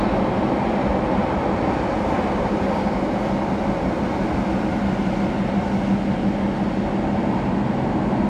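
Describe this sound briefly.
Keihan 800 series train running through a subway tunnel, heard from the cab: a steady loud rumble of wheels on rail and running gear.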